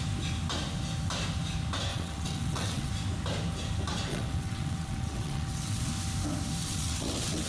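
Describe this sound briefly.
Restaurant kitchen noise.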